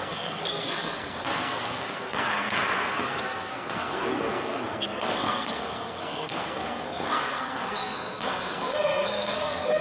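Badminton rally: sharp racket-on-shuttlecock hits about once a second, with sneakers squeaking on the court floor and voices in the background.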